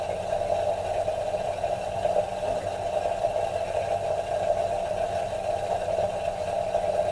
Nowieczek, Nowieczek, Polska - well pump
water flowing through a pump in a well. (roland r-07)